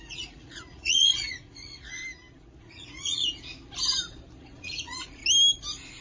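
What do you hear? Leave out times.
Rainbow lorikeets chattering.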